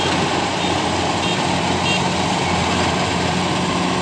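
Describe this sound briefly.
Kubota DC-93 combine harvester running while it harvests rice.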